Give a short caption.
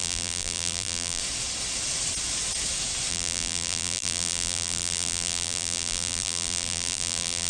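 Pork and vegetables sizzling in a hot frying pan during a stir-fry.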